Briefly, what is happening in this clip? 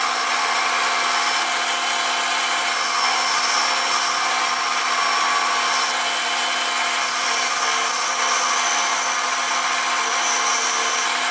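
Small benchtop metal lathe running steadily, its chuck spinning while a cutting tool turns down the fitting end of a ramrod, a high cutting hiss coming and going over the motor's steady whine.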